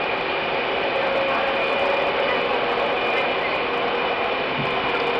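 Taipei Metro C321 subway train running through a tunnel at steady speed: a continuous roar of wheels on rails under a steady whine from the train's running gear.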